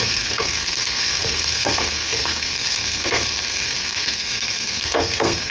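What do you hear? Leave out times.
Sliced onions sizzling in hot oil in a frying pan, being stirred, with a utensil scraping and knocking against the pan at irregular moments. The onions are being lightly sautéed to take away their raw taste.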